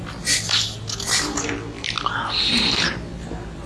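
Soft paper rustling and small clicks as the pages of a book are handled and turned close to a microphone, in a few short bursts with a longer rustle near the middle.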